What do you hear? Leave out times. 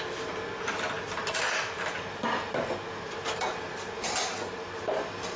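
Steel band saw blade strip being handled on a blade clamping and grinding machine: scattered metallic clanks and rattles.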